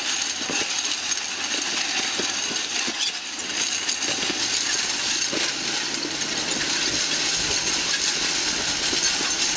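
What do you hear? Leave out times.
Rollers of a long metal roller slide rattling rapidly under a rider sliding down it: a dense, continuous clatter of many small ticks.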